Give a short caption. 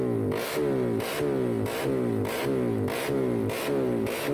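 Race-prepared Honda GTR150 single-cylinder engine revved over and over in quick throttle blips through its racing exhaust, the pitch rising and falling with each blip.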